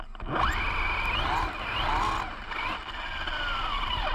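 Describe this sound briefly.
RC car heard from its onboard camera while driven hard on dirt: the motor and drivetrain whine rising and falling quickly with the throttle, over steady rushing wind and dirt noise.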